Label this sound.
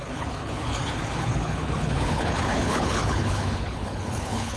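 ambient noise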